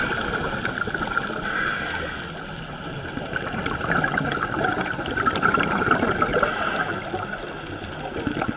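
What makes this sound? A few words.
scuba bubbles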